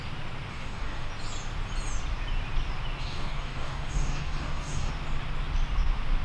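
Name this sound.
wind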